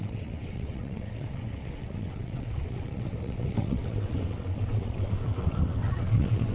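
Low, steady rumble of a nearby idling boat engine, growing louder toward the end, mixed with wind on the microphone.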